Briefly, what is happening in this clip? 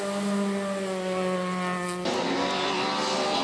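Peugeot 207 S2000 rally car's two-litre, naturally aspirated four-cylinder engine at full race revs. Its pitch climbs through the gears and drops at each shift or lift.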